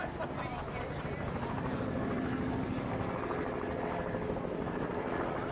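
A steady motor drone with a fast, regular pulsing that builds from about one and a half seconds in, under faint voices.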